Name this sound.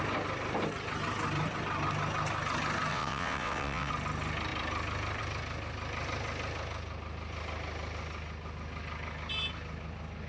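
backhoe loader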